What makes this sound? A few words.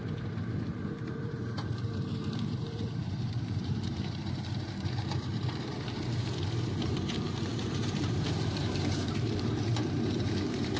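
sugarcane crusher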